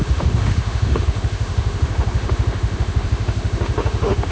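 An engine running slowly with a steady, rapid low throb, and a few light clicks and rattles over it.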